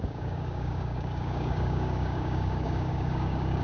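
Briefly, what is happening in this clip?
Honda quad bike (ATV) engine running steadily while riding along a gravel drive.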